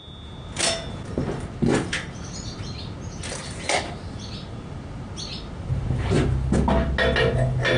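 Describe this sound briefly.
Sharp metallic knocks and clanks on a steel sawmill frame: three in quick succession, the last leaving a short ringing tone.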